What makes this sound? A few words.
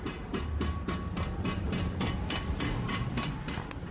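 knocking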